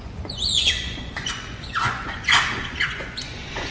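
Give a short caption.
Plastic squeegee squeaking and scraping as it is worked across wet paint protection film on a steel bumper.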